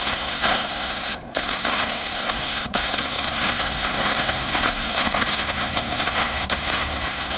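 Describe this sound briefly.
Gasless flux-core MIG welding arc from a HITBOX HBM200 set to 160 amps, laying a bead on 3–4 mm steel: a continuous hiss with fine crackle as the arc runs smoothly.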